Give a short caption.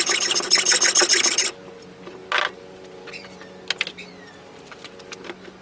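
Hacksaw cutting through a stainless steel bolt held in a bench vise, with quick back-and-forth rasping strokes.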